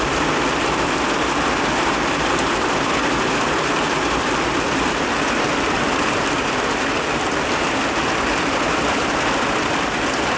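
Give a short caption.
Heavy rain pouring steadily, an even, unbroken hiss with no let-up.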